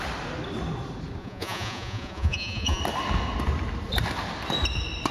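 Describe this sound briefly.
Badminton rackets smacking the shuttlecock several times in a rally, each hit a sharp crack.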